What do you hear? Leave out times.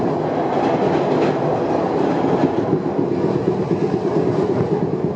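A 1928 Milan-built Peter Witt electric streetcar pulling away and running along the rails, heard from inside the car.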